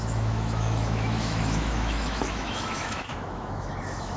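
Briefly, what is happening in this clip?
Outdoor ambience with faint bird chirps.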